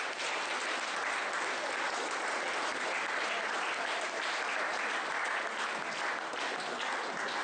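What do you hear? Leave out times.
Audience applauding.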